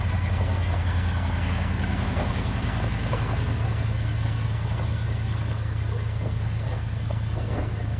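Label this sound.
van engine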